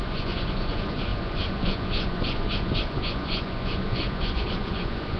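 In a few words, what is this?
marker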